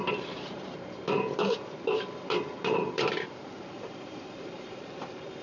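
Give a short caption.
Metal spatula scraping and clanging against a wok as noodles are stir-fried, over a steady sizzle. The sharp, ringing strikes come in irregular clusters of several at a time, with quieter scraping between.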